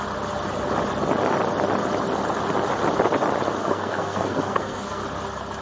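A small boat's motor running steadily, with water splashing and rushing along the hull. The water noise is loudest in the middle.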